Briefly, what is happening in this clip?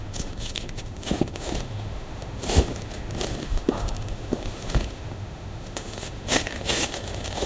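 Newspaper and plastic packing wrap crinkling and rustling as knife packages are handled and unwrapped.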